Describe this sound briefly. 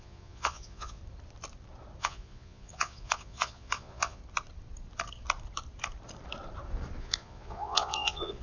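Fishing tackle during a cast and retrieve.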